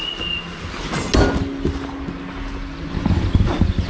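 A large steel throwing star (shuriken) hits and sticks in a wooden log target with one sharp thunk about a second in. The struck blade then gives a steady low ring that lasts about two seconds.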